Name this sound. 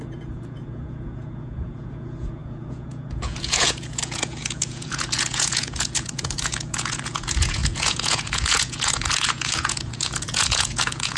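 pack wrapper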